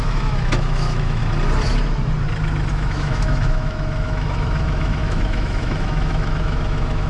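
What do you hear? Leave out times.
A Yanmar YT235 tractor's diesel engine runs steadily, heard from inside the cab.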